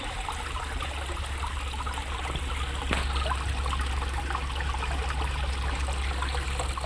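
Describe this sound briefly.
Water trickling and splashing steadily as thin streams fall from pipe outlets into a small planted pond, with a steady low rumble underneath.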